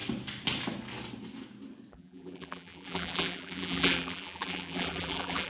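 Gift wrapping paper rustling and crinkling in short bursts as a present is unwrapped, with a quieter stretch about one and a half seconds in.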